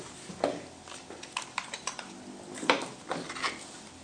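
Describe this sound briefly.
Hard plastic lens caps and a mirrorless camera body being handled on a table: scattered sharp clicks and knocks as the body cap and rear lens cap are twisted off and set down, and the lens is twisted onto the camera's mount.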